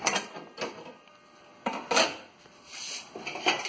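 A handful of light metallic clinks and knocks spread across a few seconds, as things are handled against a table saw's sheet-metal top.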